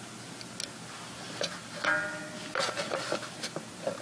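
Scattered light clicks and taps. One sharp click about two seconds in is followed by a short ringing tone, then another click.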